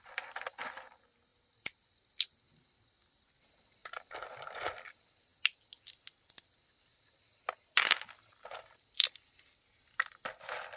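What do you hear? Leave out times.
Steady high-pitched drone of insects.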